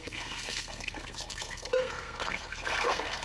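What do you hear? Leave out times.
Soapy water scooped from a bucket with a steel mug and poured over a bicycle, trickling and splashing onto the concrete, with several short sharp knocks along the way.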